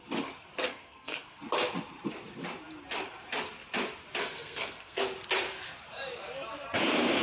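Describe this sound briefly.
Work at a building site: voices talking.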